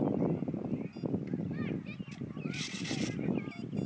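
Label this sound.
RC airplane motor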